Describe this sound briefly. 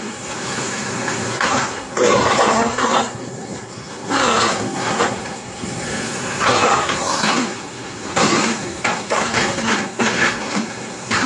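Tracked JCB excavator working in broken quarry rock.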